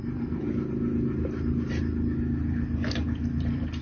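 A steady low mechanical hum with a few faint clicks near the middle and end.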